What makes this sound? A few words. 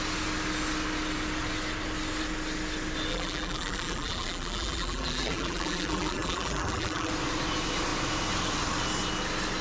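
tractor engine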